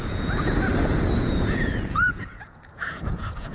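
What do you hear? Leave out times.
Wind rushing over the microphone as a Slingshot ride capsule is flung upward.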